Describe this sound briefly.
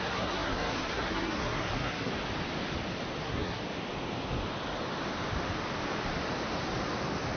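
Small lake waves breaking and washing up on a sandy beach, with wind gusting on the microphone.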